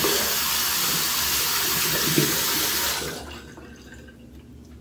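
Tap water running steadily into a sink to rinse a safety razor between shaving passes, shut off a little over two and a half seconds in.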